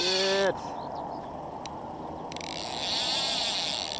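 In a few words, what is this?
fishing reel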